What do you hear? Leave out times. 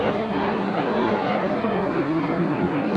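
A steady engine drone with a rushing noise, holding an even level throughout.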